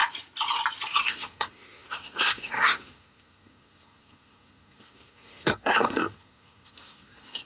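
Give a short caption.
Wooden tongue-depressor stick stirring a casting mix in a mixing cup, scraping around the bottom and sides in irregular scratchy strokes.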